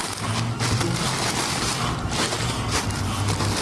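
Plastic sheeting wrapped around a crate engine crinkling and rustling as it is handled, a dense crackle with a low steady hum beneath.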